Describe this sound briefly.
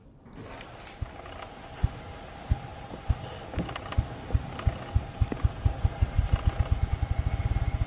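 Ruffed grouse drumming.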